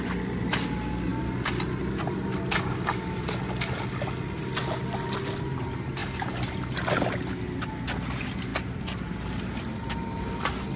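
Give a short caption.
Water splashing and trickling in shallow floodwater, with sharp irregular clicks and splashes over a steady low hum.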